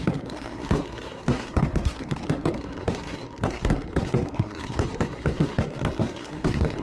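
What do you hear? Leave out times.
Fireworks display going off in a dense, continuous barrage.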